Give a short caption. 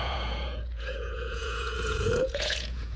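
A man's long, drawn-out burp in two stretches, after a drink from a glass.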